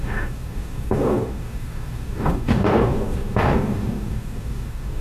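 Cast metal water chamber of an air-operated double-diaphragm pump being pulled off and handled: a few metal clunks and knocks with short ringing, the loudest between about two and three and a half seconds in.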